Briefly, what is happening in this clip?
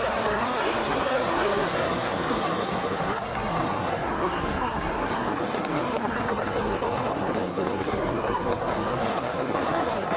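Volkswagen Touareg diesel SUV driving around a dirt lot: engine and tyre noise, with wind on the microphone.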